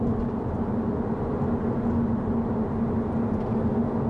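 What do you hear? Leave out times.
Scion tC cabin noise while driving.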